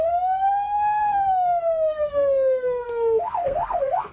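Ambulance siren: one long wail that rises for about a second and a half and then slowly falls, followed by two quick yelp sweeps, then it cuts off about four seconds in.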